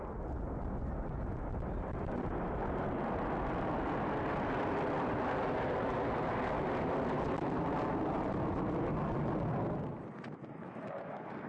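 Jet engines of a formation of MiG-31BM interceptors roaring as they pass low overhead. The roar builds to its loudest in the middle and drops off abruptly about ten seconds in.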